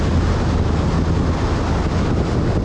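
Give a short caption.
Wind rushing over the microphone of a camera on a moving motorcycle, a steady loud noise, with the motorcycle's engine running underneath.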